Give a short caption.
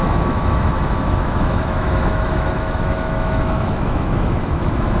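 Suzuki RGV250 VJ22's two-stroke V-twin, on Arrow exhausts, running at a steady cruise under way, with wind rushing over the microphone.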